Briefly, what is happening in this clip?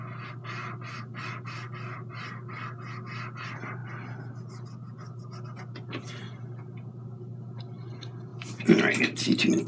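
Cotton swab rubbing oil paint on a textured canvas panel, in stretches of quick scrubbing strokes, over a steady low hum.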